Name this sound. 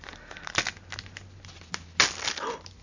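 packaging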